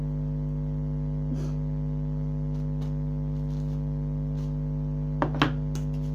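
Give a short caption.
Steady electrical mains hum with a stack of pitched overtones.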